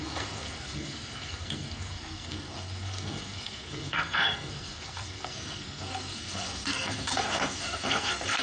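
Chopped onions sizzling in melted butter in an aluminium kadhai, stirred with a metal slotted spatula that scrapes and clicks against the pan. The sizzle grows louder about six seconds in.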